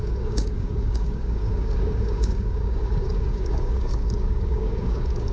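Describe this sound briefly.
Wind rushing over a bicycle-mounted action camera's microphone at racing speed, a loud, steady rumble, with scattered sharp clicks.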